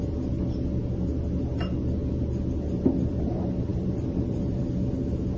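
Steady low background hum with a few faint light clinks, about three, as a ladle scoops milk pudding from a steel pot into ceramic bowls.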